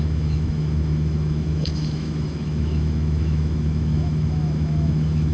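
Callaway Rogue ST Max iron striking a golf ball off turf: one sharp click about one and a half seconds in and another right at the end, over a steady low hum with faint bird chirps.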